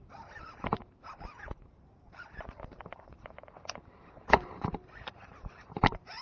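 Clicks, rattles and scratchy rustling from a baitcasting rod and reel handled close by as a lure is cast and reeled in, with sharp knocks about four and a half and six seconds in.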